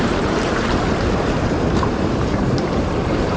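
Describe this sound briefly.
Small waves washing against shoreline rocks, with wind on the microphone: a steady rushing noise with no distinct events.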